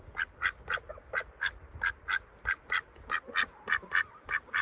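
A white domestic duck quacking in a fast, even series of short quacks, about three or four a second.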